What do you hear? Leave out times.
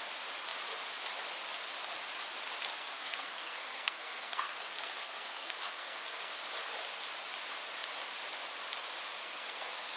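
Steady rain: an even hiss, with scattered sharp ticks of single drops landing close by.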